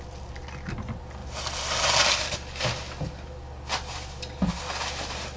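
Rustling and a handful of light knocks and taps as someone rummages among items, over a steady low hum.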